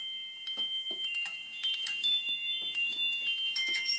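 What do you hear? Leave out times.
Wind chimes ringing: many light, irregular strikes over a few high tones that ring on without a break.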